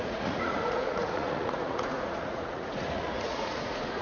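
Murmur of spectator chatter, with a few sharp, isolated clicks of a table tennis ball.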